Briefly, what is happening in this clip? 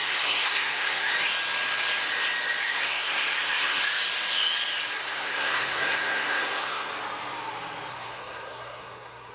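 Nilfisk GM80 canister vacuum cleaner running, a steady motor whine over loud rushing suction air that shifts as the hose nozzle is worked along furniture.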